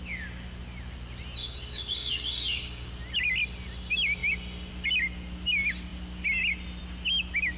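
Small songbird calling: a brief twittering phrase, then a run of short, sharp chirps repeated about every two-thirds of a second, over a steady low hum.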